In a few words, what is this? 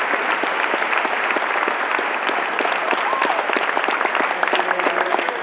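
applause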